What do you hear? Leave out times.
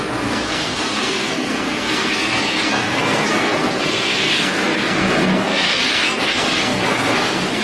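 Water spraying from a handheld bath sprayer onto a dog's wet coat in a stainless steel tub: a steady hiss that swells and brightens a few times as the spray moves over the head and neck.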